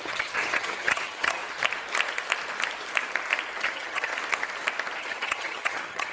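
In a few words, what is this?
audience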